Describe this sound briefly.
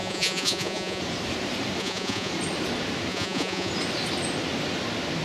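Small birds chirping over a quiet outdoor background.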